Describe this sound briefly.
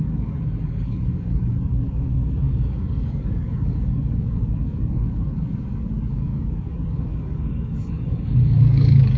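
Low, steady city-traffic rumble heard from inside a vehicle.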